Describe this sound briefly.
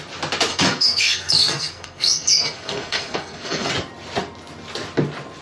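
Scissors cutting into the packing tape and packaging of a cardboard shipping box: a run of irregular snips, clicks and scrapes.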